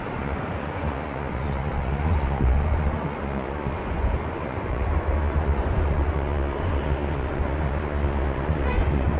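Airbus A320-family airliner rolling out just after touchdown: a low, steady engine rumble that swells about one and a half seconds in and stays up until near the end. Faint bird chirps sound high above it.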